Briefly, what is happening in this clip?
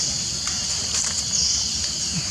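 A steady, high-pitched insect drone with light crackling and rustling of dry leaf litter as macaques move about on the forest floor.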